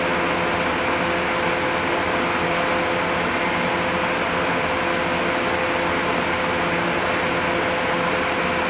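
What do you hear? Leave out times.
Steady machine noise: an even hiss with a faint, constant hum in it, like a fan or motor running.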